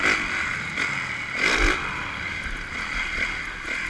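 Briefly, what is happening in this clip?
Motocross bike engine being ridden hard, its revs rising and falling again and again as the rider accelerates and shifts.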